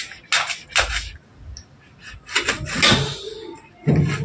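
A kitchen knife slicing through a tomato, the blade tapping the stainless steel plate beneath with each cut. Several short, sharp clicks at an uneven pace, the loudest about three seconds in.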